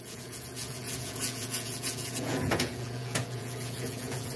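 Parts washer's pump motor humming steadily while the aluminum valve cover is scrubbed in the solvent tub. Scattered clicks and rubbing come from the scrubbing, with a sharper click a little past the middle.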